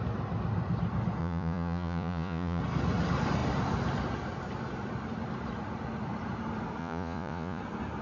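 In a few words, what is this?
traffic noise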